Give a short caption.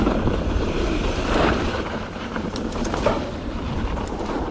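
YT Jeffsy full-suspension mountain bike descending a dry, rocky dirt trail: tyres rolling over dirt and rock with a steady low rumble, and the bike rattling with frequent sharp knocks as it hits bumps.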